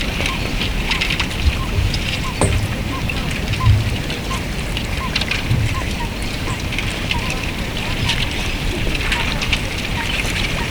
berlin, grunewald: havelufer - the city, the country & me: alongside havel river
colliding ice sheets at the riverside of the havel river
the city, the country & me: march 24, 2013
Deutschland, European Union